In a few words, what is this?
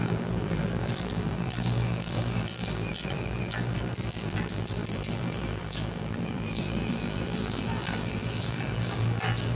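hand tool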